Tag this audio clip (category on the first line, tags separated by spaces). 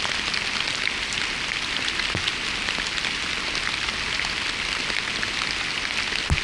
Soundscapes > Nature
sound-installation natural-soundscape nature artistic-intervention alice-holt-forest weather-data modified-soundscape raspberry-pi soundscape data-to-sound field-recording Dendrophone phenological-recording